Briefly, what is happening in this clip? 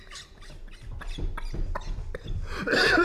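A man laughing in a series of short bursts.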